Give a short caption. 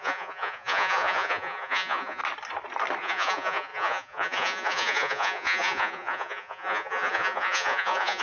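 Thin clear plastic blister tray crinkling and crackling as an action figure is worked out of it by hand, a dense, continuous run of small clicks and crackles.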